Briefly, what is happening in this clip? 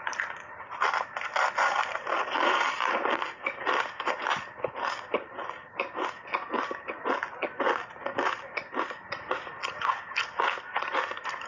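Matcha-powdered ice being bitten and chewed.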